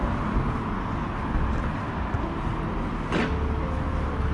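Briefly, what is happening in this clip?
Busy street traffic.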